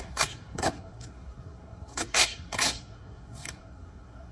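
A string of short, scratchy rustles and clicks from hand work on a pickup truck's damaged front end and headlight: about eight brief sounds, the loudest a cluster a little after two seconds in.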